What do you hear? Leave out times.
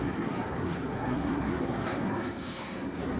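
BTPN tank wagons of a freight train rolling past close by, their wheels clacking over the rail joints in a steady run of clicks. A few times the wheels give brief high-pitched screeches.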